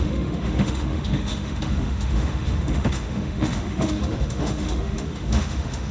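Steady low rumble of a railroad car rolling along the track, with scattered clanks and rattles.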